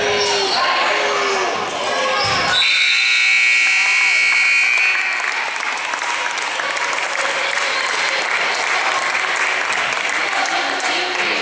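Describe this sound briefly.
Gym crowd noise with shouting spectators, a basketball bouncing and shoes on a hardwood court.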